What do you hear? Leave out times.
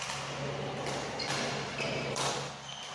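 Badminton rally.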